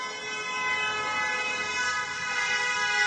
car horn
A car passes honking
beep, car, cars, city, honk, honking, horn, horns, streets, streetsound, traffic